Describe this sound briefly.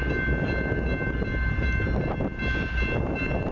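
Freight train approaching: low engine rumble with faint steady high tones.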